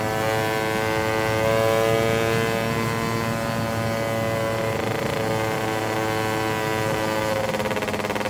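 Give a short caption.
Lambretta scooter's two-stroke single-cylinder engine through a SIP Nordspeed touring exhaust, pulled hard under full throttle.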